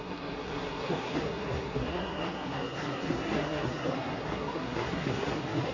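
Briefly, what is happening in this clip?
New York City subway trains running through an underground station: a steady rumble of steel wheels on rail, clicking over rail joints, and high steady wheel squeal that comes and goes.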